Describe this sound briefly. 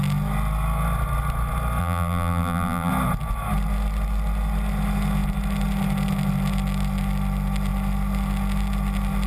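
Kawasaki Ninja 250 parallel-twin engine under way.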